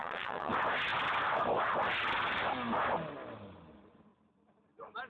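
Yamaha XJ600 Diversion's inline-four engine revved hard through a Scorpion titanium exhaust, held loud for about three seconds, then the revs fall away and it settles to a quiet idle.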